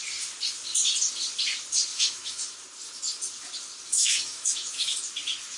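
Water from a handheld shower head splashing and spattering onto a mastiff's coat in a shower stall, in short irregular hissy spurts several times a second.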